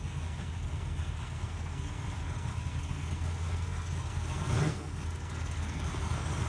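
1970 Chevrolet Chevelle SS's V8 idling low and steady as the car creeps forward, with a brief louder burst about four seconds in.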